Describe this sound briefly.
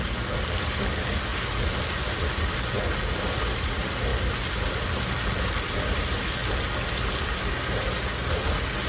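Boneless tilapia fillets frying in butter in a pan, a steady sizzle.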